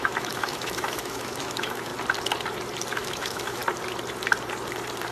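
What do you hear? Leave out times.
Flour-and-cornmeal battered green tomato slices deep-frying in hot oil: a steady sizzle dotted with many small crackles and pops.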